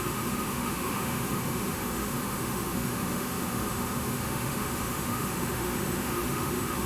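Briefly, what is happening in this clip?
Mori Seiki NT6600 CNC turning center running with a steady mechanical hum and several held tones, and a faint high whistle that comes and goes.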